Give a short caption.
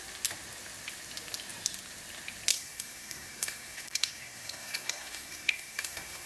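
Zucchini and pasta fritters shallow-frying in hot oil in a pan: a steady sizzle with frequent sharp crackles and pops of spattering oil.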